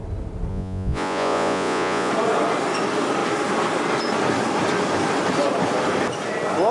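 Several treadmills running, a steady mechanical whirring of belts and motors under people walking and jogging, starting abruptly about a second in after a short stretch of low room hum.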